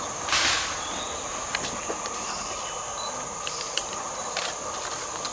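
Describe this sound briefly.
Equatorial rainforest ambience: insects keep up a steady, high, continuous drone.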